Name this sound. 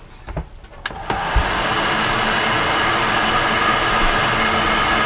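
heat gun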